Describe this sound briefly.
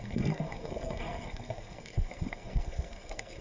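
Scuba diver breathing through a regulator underwater.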